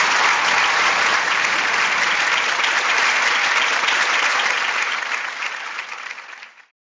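Crowd applauding, a dense steady clapping that fades out near the end and then stops abruptly.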